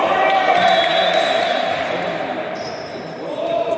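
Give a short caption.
Volleyball rally in a large sports hall: a few sharp ball strikes among voices, over long held tones that echo through the hall.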